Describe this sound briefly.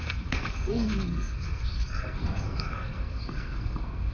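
Tennis rally on a clay court.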